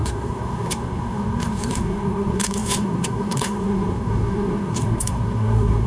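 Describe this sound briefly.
Scissors snipping small pieces off a strip of clear adhesive tape: scattered faint snips, clicks and tape crackles.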